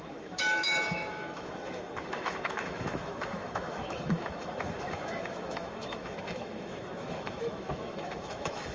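Boxing ring bell rung about half a second in, starting the round: a loud, bright ring that dies away within a second. After it comes arena crowd noise and voices, with scattered sharp taps as the boxers move and exchange punches.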